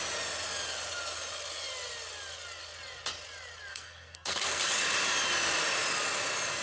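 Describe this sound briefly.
A 100-volt Japanese-domestic circular saw with a 160 mm wood-cutting blade is switched on and runs.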